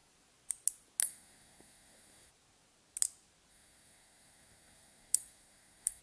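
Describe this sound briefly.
Neodymium magnet balls (Neoballs) clicking sharply as clusters of them snap together in the hands.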